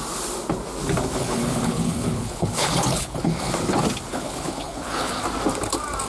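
Scattered clicks, knocks and rustling of handling inside a wheeled excavator's cab, busiest about two and a half seconds in. A few short chirps near the end.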